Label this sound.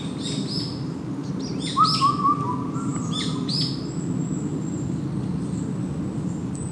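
cuckoo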